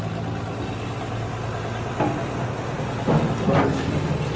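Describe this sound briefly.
Old road roller's diesel engine running steadily at a low pitch.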